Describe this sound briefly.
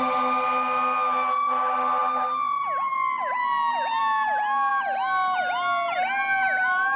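Emergency vehicle sirens, several sounding together, alternating between slow rising and falling wails and fast yelps.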